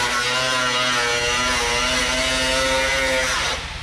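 Handheld power cut-off tool running at high speed while cutting into a Ford Mustang's front fender: a loud, steady whine whose pitch wavers slightly under load, stopping just before the end.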